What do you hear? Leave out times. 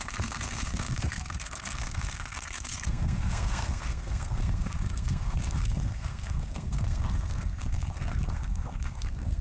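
Shallow seawater splashing and sloshing around wading legs.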